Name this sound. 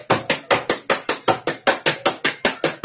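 dough patting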